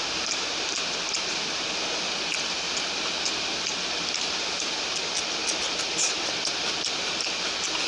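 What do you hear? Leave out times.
A person eating rice by hand at close range.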